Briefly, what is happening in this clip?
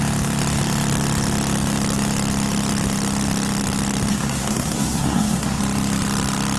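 Valach 120 B2-4T twin-cylinder four-stroke model aircraft engine running at a steady idle, with its propeller turning.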